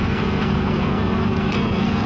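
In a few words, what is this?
outboard motor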